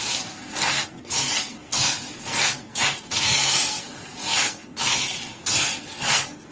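Spatula stirring crisp fried boondi and fried curry leaves in a stainless steel bowl, tossing in salt and chili powder. Rustling, scraping strokes come about twice a second.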